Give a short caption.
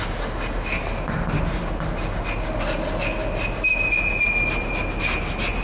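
Chalk writing on a blackboard: a run of short scratchy strokes and taps.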